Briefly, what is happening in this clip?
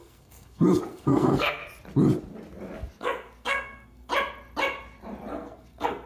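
Pug puppy, eight weeks old, barking.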